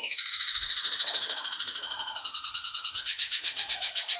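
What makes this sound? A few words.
shrike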